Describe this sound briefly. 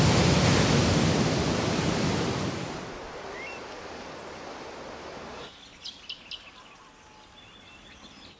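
Surf washing over rocks along the coast.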